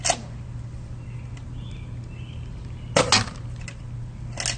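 Nerf Rival Mercury blaster in use for target shooting: sharp snaps of shots and foam balls striking. The loudest is a quick double snap about three seconds in, with softer single snaps just after the start and near the end.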